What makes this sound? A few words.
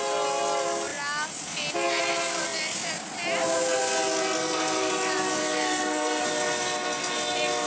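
horn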